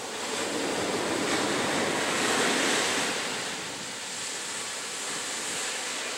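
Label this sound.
ocean waves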